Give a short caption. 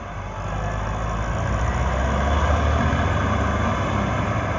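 Diesel engines of two farm tractors, a Massey Ferguson 385 among them, working under heavy load while pulling a trolley piled high with sugarcane.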